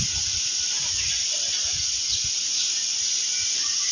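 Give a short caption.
A steady hiss.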